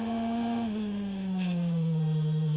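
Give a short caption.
Formula Renault 2.0 single-seater's four-cylinder engine at racing speed, its note climbing under acceleration and stepping at each gear change.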